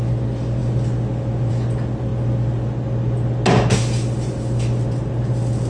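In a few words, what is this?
water tap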